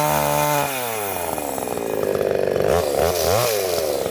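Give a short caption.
Two-stroke chainsaw revving up and down again and again, with longer stretches held at high revs as it cuts through a felled tree trunk.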